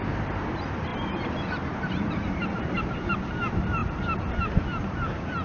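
A gull calling a quick series of short, repeated notes, about three or four a second, starting about one and a half seconds in, over a steady low rumble of wind and outdoor noise.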